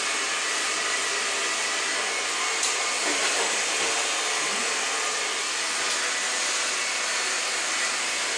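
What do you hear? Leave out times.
Handheld hair dryer blowing steadily on short hair, an even rush of air with a faint high motor whine.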